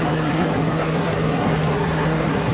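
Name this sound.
tractor engine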